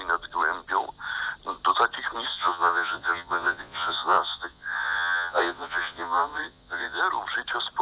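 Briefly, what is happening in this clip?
Continuous speech with a thin, band-limited sound like a radio broadcast.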